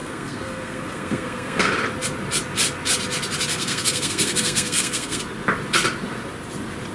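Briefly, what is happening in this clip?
Bristle brush scrubbing and dabbing acrylic paint onto cartridge paper and working paint on a paper palette. It comes as faint, scratchy rubbing in a few short bursts.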